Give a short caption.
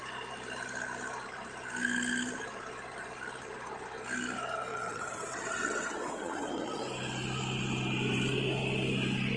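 Diesel engines of a JCB 3DX backhoe loader and a Mahindra tractor running steadily.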